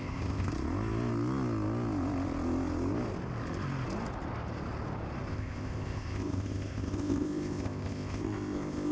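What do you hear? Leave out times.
KTM 350 dirt bike's single-cylinder four-stroke engine being ridden hard, its pitch rising and falling again and again as the throttle is opened and closed and gears change.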